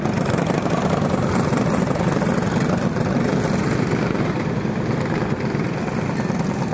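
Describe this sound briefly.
Small single-cylinder clone kart engine idling steadily.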